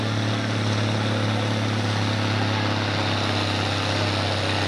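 Turbocharged diesel engine of a farm stock pulling tractor running at full throttle under heavy load as it drags a weight-transfer sled, a steady deep engine note that holds its pitch.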